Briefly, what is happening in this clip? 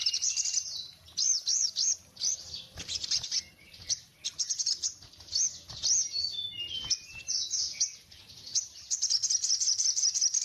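Caged male sogon sunbird singing loudly in rapid, high-pitched trilling phrases, repeated with brief pauses and broken by a few short downward-slurred notes, with wings fluttering.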